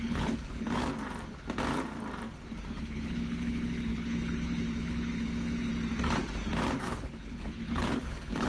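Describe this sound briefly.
Moto Guzzi Griso's transverse V-twin engine idling steadily, blipped with short throttle revs.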